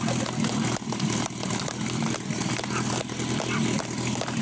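Small engine of a portable fire pump running steadily at idle, a low hum with irregular short clicks over it.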